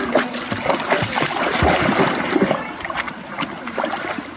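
A pit bull splashing as it wades into shallow river water and starts to swim, with irregular splashes that thin out after about three seconds.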